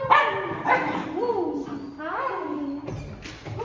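A puppy yipping: a run of short, high, rising-and-falling barks, about two a second.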